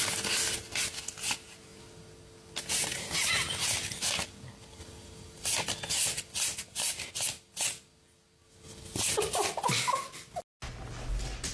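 A thumb riffling the edge of a stack of paper banknotes: quick, papery fluttering flicks in about four short bursts with pauses between. Near the end the sound cuts to a faint low hum.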